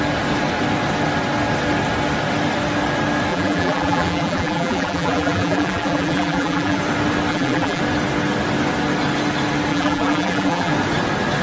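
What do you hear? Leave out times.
Two vertical pellet mills running steadily while pressing out pellets. There is an even mechanical din with a steady low hum and a higher whine.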